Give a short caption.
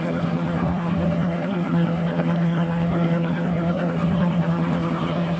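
Band sawmill running steadily with a strong, even hum as its vertical blade saws through a large trembesi (rain tree) log.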